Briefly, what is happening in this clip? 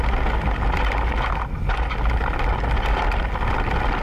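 Mountain bike descending a dirt and gravel track: tyres crunching over loose ground and the bike rattling and knocking over bumps, under a steady heavy rumble of wind on the action camera's microphone.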